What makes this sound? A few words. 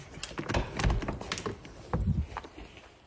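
paint thickness gauge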